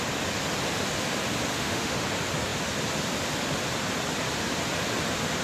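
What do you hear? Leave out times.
Muddy floodwater rushing down a swollen river.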